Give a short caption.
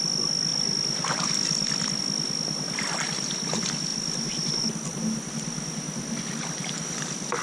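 Footsteps sloshing through shallow swamp water and wet marsh grass, irregular steps with grass and brush swishing against the legs.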